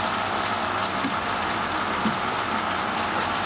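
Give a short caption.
Metal lathe running with the tool cutting a spinning workpiece.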